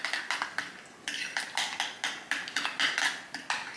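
Metal spoon clinking against a glass bowl while stirring a creamy horseradish sauce: quick rhythmic clinks, about four a second, with a brief lull about a second in.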